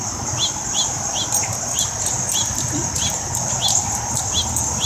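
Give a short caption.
Insects droning steadily and high-pitched.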